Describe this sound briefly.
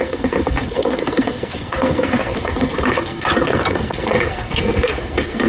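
A wooden paddle stirring and scraping in a large aluminium pot of bubbling, oily sauce over a wood fire, with irregular knocks and clicks.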